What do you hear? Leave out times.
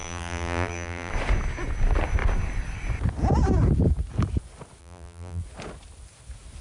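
Rustling and crinkling of nylon packraft fabric and a dry bag as gear is packed into an Alpacka Caribou packraft.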